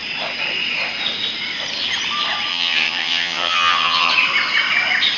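Tropical rainforest ambience: many birds chirping and whistling over a steady high insect drone, with one descending whistle about three and a half seconds in.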